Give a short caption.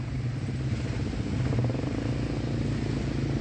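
ATV engine running as it is ridden, its note shifting a few times as the throttle changes.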